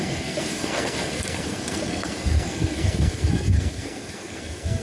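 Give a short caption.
Shallow creek water running over rocks, with gusts of wind buffeting the microphone.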